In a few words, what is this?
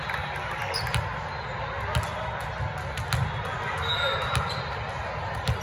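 volleyball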